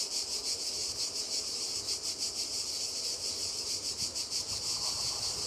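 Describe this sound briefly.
Loud, steady chorus of insects shrilling in a fast pulsing rhythm.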